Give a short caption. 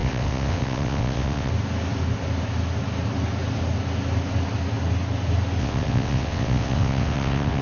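A motorboat's engine running steadily under way, a low even drone over a constant hiss of wind and water.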